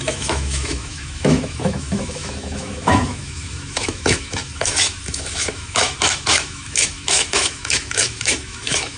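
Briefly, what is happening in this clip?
Metal utensil clinking and scraping against a ceramic bowl as pancake batter is stirred by hand.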